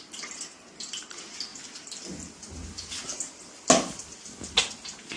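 Marinated chicken pieces frying in hot oil in a steel kadai, sizzling with many small crackles. Two louder sharp knocks come past the middle, about a second apart.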